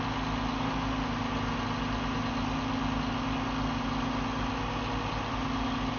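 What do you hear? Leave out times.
Mobile cranes' heavy diesel engines running steadily as they hold and shift a suspended railway passenger car.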